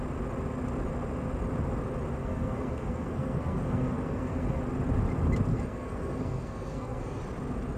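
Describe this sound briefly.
Car interior noise while driving steadily at about 55 km/h: a steady engine hum under tyre and road rumble.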